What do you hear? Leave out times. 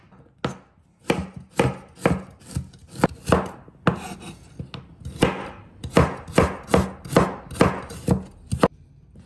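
Chef's knife chopping on a bamboo cutting board.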